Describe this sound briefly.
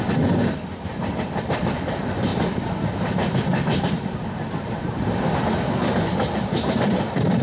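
LHB passenger coaches of an express train running at high speed, heard from an open coach doorway: a continuous loud rush of wheels on rails.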